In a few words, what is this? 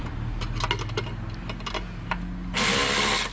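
cordless ratchet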